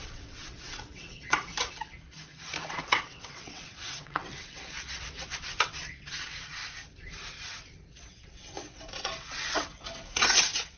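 Steel mason's trowel scraping and spreading a bed of damp cement mortar over a floor, in irregular rasping strokes, with one louder stroke near the end.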